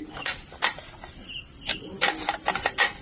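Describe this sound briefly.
Wooden rolling pin rolling maida dough thin on a round steel rolling board, with irregular clicks and knocks as the pin bumps and shifts on the metal. A steady high-pitched drone runs underneath.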